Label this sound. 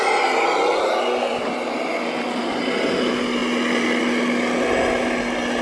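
RC truck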